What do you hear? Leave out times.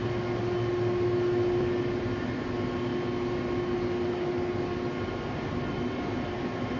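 NTH1200 hot melt adhesive coating machine running, its rollers turning the label paper web.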